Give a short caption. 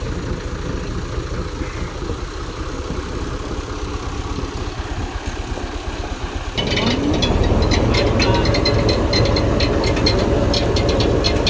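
Farm tractor diesel engine running steadily.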